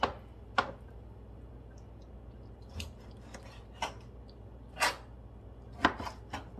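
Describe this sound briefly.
A knife cutting beef into cubes, the blade knocking on a plastic cutting board in short sharp taps at uneven intervals, over a steady low hum.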